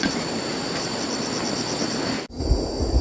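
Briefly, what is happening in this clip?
Crickets and other insects chirring steadily at a high pitch.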